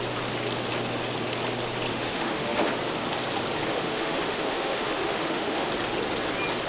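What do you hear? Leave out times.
Steady splashing and bubbling of water circulating in live seafood tanks.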